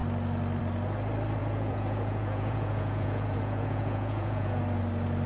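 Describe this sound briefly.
Engine of a limited access drill rig running steadily at close range.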